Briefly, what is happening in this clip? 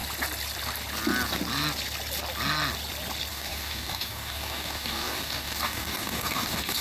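Muscovy ducks splashing and bathing in a hose-fed puddle, with water trickling throughout. Scattered short honks and calls from geese and ducks break in.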